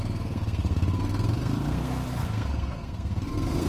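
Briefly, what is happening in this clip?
Exhaust note of a Royal Enfield Bullet Trials 350's single-cylinder engine running, heard through its upswept off-road silencer.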